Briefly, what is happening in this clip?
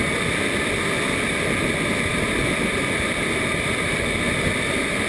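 Steady rush of airflow and engine noise heard from a camera riding on a model Rafale jet in flight.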